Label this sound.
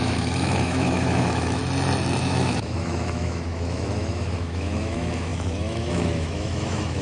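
brush cutter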